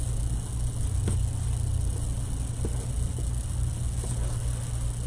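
Steady low hum, with a few faint light clicks as small painted wooden slats are handled and set down on paper.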